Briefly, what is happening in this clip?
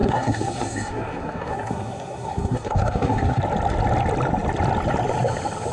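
Scuba diver breathing underwater through a regulator.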